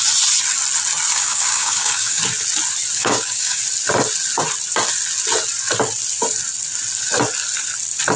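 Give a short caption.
Wooden spatula stirring chunks of jackfruit and mango in a simmering non-stick pan.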